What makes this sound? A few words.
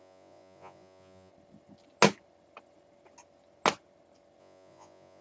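clicks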